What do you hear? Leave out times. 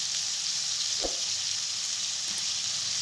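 Chopped chicken and vegetables frying in hot oil in a pan, sizzling steadily as soy sauce is added.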